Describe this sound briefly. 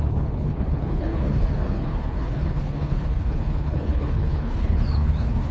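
Steady low rumble of road traffic and wind on the microphone while riding along a street, with short faint tones from passing vehicles.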